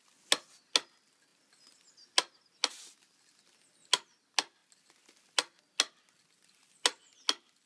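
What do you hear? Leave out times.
Hand-struck mason's tool chipping a sandstone quoin to a stugged finish.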